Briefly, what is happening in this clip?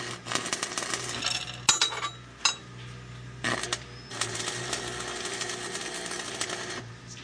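Metal clinks and scraping as a segmented cutting blade and its flange are handled and fitted onto a grinder's spindle, in irregular bursts. A steady low hum runs underneath.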